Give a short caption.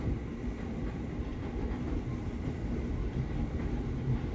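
KRL Commuter Line electric multiple unit running on the tracks.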